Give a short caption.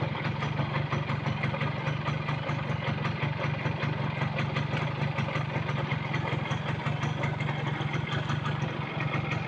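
Yamaha F1ZR's single-cylinder two-stroke engine idling steadily as it warms up after months standing unused.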